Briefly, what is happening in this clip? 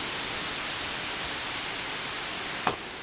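Steady rain falling, an even hiss.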